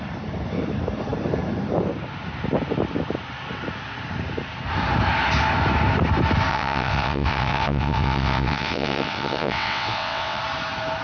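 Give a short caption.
Jet aircraft engines running.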